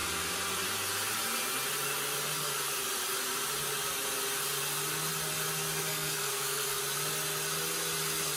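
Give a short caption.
Dirt Devil Vision Wide Glide bagless upright vacuum with a 12-amp motor, running loudly and steadily while being pushed back and forth over carpet, its stiff-bristled brush roller beating the pile. A steady motor whine sits over a lower hum that shifts as the machine moves.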